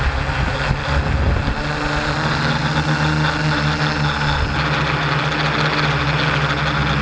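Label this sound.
drone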